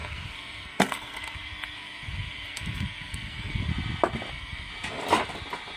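Electric motor of a rack-and-pinion log splitter running with a steady hum while a log splits on the wedge: a loud sharp crack about a second in, then a smaller crack and a burst of splintering around four and five seconds in.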